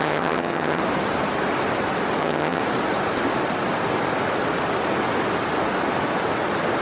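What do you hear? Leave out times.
Shallow, rocky creek running over stones in riffles: a steady, even rush of water.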